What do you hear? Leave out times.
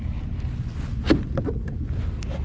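Wind buffeting the microphone as a steady low rumble.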